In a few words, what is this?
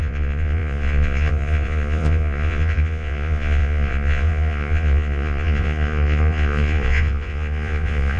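wind noise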